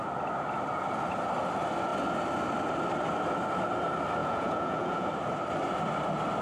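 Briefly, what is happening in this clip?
Duewag GT10 NC-DU Stadtbahn tram with a thyristor chopper and DC series-wound traction motors running past, its chopper giving a steady high whine over the wheel and rail noise.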